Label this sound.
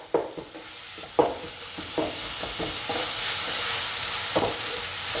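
frying pan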